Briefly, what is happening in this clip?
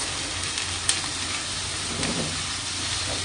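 Aubergine frying in a pan of hot oil: a steady sizzle with a few faint crackles.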